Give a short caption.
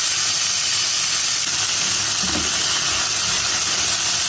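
Bottle gourd cubes frying in hot oil in a non-stick kadai.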